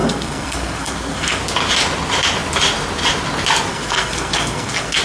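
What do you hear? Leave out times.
Wooden pepper mill being twisted to grind pepper.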